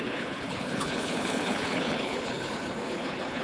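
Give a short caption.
OO gauge Dapol Class 22 model diesel locomotive running along the track, its small electric motor whirring and wheels running on the rails.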